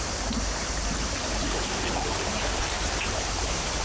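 Steady shore ambience of sea water washing against the rocks, an even continuous hiss with a few faint clicks.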